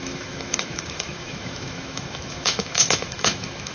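Campfire crackling: scattered sharp pops, with a cluster of louder ones about three seconds in.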